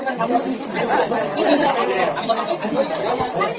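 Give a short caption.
Overlapping chatter of several voices talking at once, with no single speaker standing out.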